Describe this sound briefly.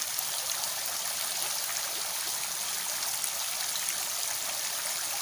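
Steady rushing of flowing water.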